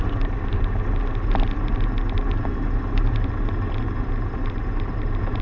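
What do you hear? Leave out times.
Grumman AA-5B Tiger's four-cylinder Lycoming O-360 engine idling with a steady low drone through the landing rollout and taxi.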